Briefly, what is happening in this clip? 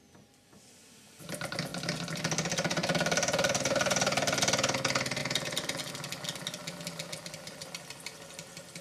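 Mamod SE2 toy live-steam engine running: steam hissing with a fast, even ticking from its single oscillating cylinder.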